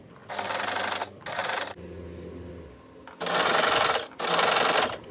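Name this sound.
sewing machine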